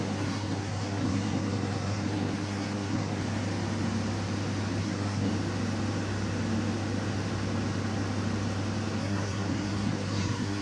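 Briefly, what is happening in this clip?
Aquarium pump running: a steady low hum with an even whirring hiss over it.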